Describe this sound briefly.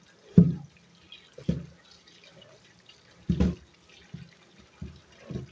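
Cold tap water running over parboiled potato fries in a metal colander in a sink, a faint steady splashing. Several dull knocks stand out over it.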